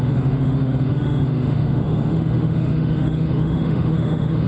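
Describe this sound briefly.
Multicopter's electric motors and propellers buzzing loudly close to the microphone on the craft, the pitch shifting up and down a little as the throttle changes.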